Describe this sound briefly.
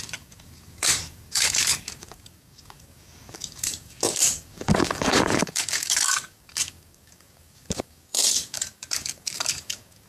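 Die-cast toy cars being handled and moved about on a wooden floor.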